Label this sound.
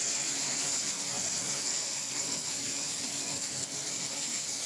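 machinery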